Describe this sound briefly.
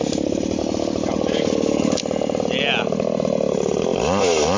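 Stihl MS 170 two-stroke chainsaw running at full throttle as it cuts through a log.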